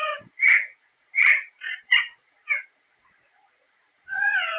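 Alexandrine parakeets calling: a long, slightly falling call, a run of five short calls, then after a pause a second long falling call near the end.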